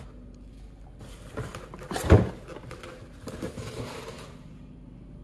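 Cardboard box and packing paper being handled while a plastic foam sprayer is lifted out, with one sharp knock a little over one and a half seconds in and some rustling later.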